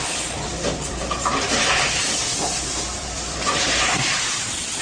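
Tomra T-53 reverse vending machine running as plastic bottles are fed into it: a steady mechanical whirring with a low hum underneath. The hum falls away near the end, where handling noise comes in as the camera is picked up.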